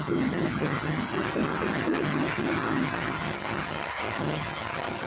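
Freight train cars rolling past, with a continuous rattling clatter of steel wheels on rails. It swells about half a second in and then holds steady.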